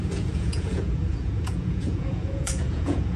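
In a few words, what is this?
snap ring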